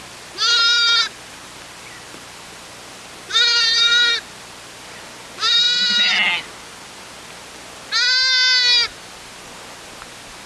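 Sheep bleating four times, short high-pitched calls a couple of seconds apart.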